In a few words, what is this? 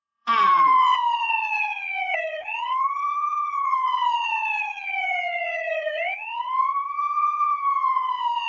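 ambulance siren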